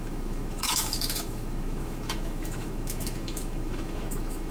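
Potato chip being crunched: a burst of crisp crackles about a second in, then scattered smaller crackles and clicks.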